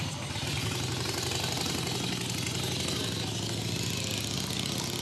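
Motor vehicle engine idling nearby: a steady low rumble with a fast, even pulse that does not change.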